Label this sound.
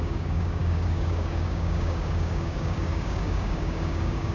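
boat engine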